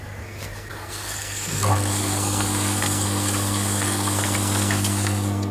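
A steady low hum. About one and a half seconds in, a louder, even machine-like drone with a high hiss comes in, holds steady, and stops abruptly at the end.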